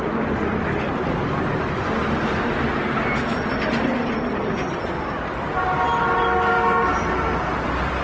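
Steady background noise like distant traffic, with a horn sounding a chord for about two seconds a little past halfway, the loudest thing heard.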